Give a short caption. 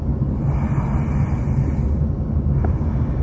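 Steady low rumble of a car's engine and road noise heard inside the cabin while driving.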